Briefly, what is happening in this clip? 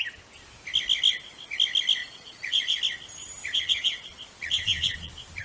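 Northern mockingbird singing: strings of rapid notes, each phrase repeated several times before it switches to a new one.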